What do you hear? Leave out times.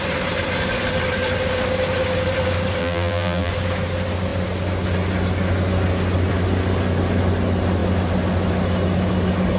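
Gleaner R75 combine's diesel engine running steadily with an even low hum.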